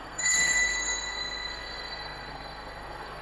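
Small altar bell rung once by the altar server, a bright ring with several clear overtones that fades away over two to three seconds.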